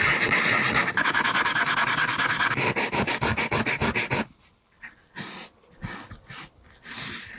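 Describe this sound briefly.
Metal insert of a Zippo lighter scrubbed by hand with an abrasive, in two long stretches of fast back-and-forth rubbing strokes. Between them come scattered clicks and taps of handling.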